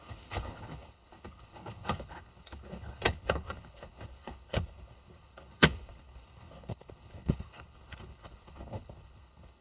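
Hard plastic dashboard trim panel on a 2015 Honda Fit's lower center console being handled and pressed into place: a series of clicks and knocks, the loudest a sharp snap about six seconds in as the panel's clips engage.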